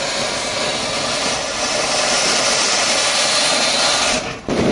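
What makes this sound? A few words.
firework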